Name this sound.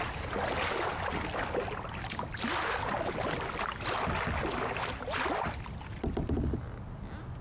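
kayak paddle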